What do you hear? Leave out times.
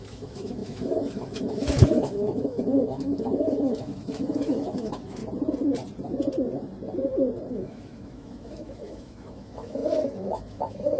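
Iraqi hybrid tippler pigeons cooing continuously, several calls overlapping. A few sharp clicks cut across the cooing.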